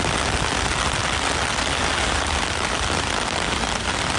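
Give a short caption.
Steady rain falling, an even hiss of drops, with a deeper low sound swelling up a few times.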